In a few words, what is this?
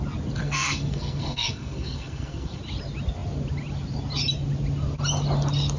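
birds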